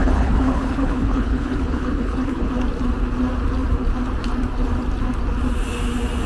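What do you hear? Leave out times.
Street and traffic noise heard from a moving bicycle.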